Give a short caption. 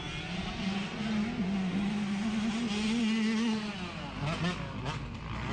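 Dirt bike engine revving up and down repeatedly as the bike is ridden around a motocross track, the pitch rising and falling with each throttle opening and shift.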